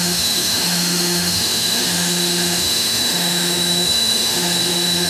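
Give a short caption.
Tormach PCNC 1100 CNC mill cutting aluminum plate with a two-flute carbide endmill in a high-speed pass.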